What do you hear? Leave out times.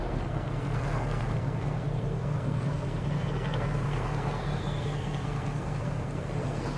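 Passing oil/chemical tanker's engine humming steadily, with water rushing along the hull and splashing from a discharge outlet in its side.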